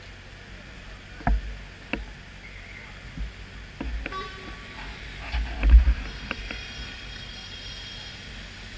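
Busy city street ambience with a steady low traffic hum and a few sharp clicks. Low muffled bumps hit the camera microphone, the loudest about five and a half seconds in.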